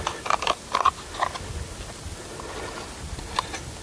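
Small hard plastic stove cases being opened and handled: a run of light clicks and taps, the sharpest about a second in, then a single faint click near the end.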